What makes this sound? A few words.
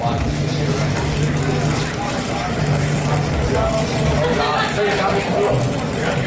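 speech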